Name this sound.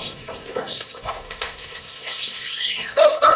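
frying pan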